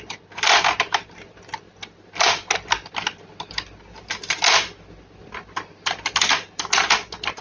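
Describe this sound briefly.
Irregular plastic clicks and clacks from a DX Fever Slot Raise Buckle toy being handled, with its slot reels turned to new symbols.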